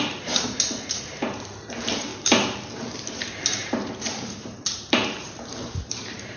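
Hands kneading soft wheat dough with ghee on a steel plate: irregular pressing and knocking strokes of the dough against the metal, about one or two a second, with glass bangles clinking on the kneading wrist.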